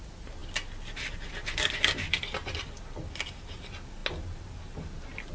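Knife cutting a whitefish fillet away from the backbone through the rib bones: faint scattered clicks and scrapes, busiest a little past the middle.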